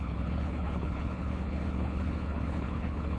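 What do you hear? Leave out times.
Triumph Tiger 900's three-cylinder engine running at low, steady revs, a continuous even drone with no revving.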